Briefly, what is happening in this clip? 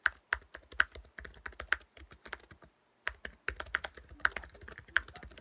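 Fast typing on a low-profile computer keyboard: a quick, uneven run of key clicks.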